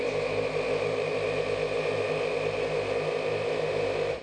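Twin ARB 12-volt air compressors running steadily, filling a shared air tank. They cut out abruptly near the end as the pressure switches reach their 150 PSI cut-off.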